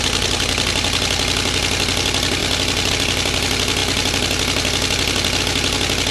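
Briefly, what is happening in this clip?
Caterpillar D11 bulldozer's turbocharged diesel running loud through temporary straight pipes, with no mufflers. The revs climb slowly with a rising turbo whistle.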